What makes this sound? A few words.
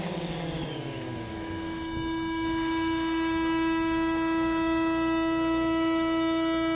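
quadcopter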